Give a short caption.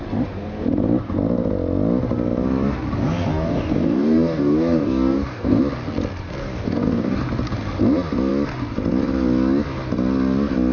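Enduro dirt bike engine revved up and down over and over under the rider's throttle.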